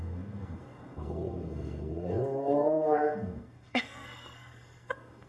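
Husky making low, rough growling play-noises, then a drawn-out call that rises and falls in pitch for about a second, about two and a half seconds in. A sharp click follows shortly after.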